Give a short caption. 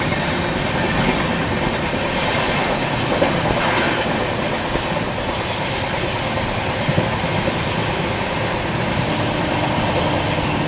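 Broad-gauge express train running, its wheels clicking over rail joints against a steady rumble.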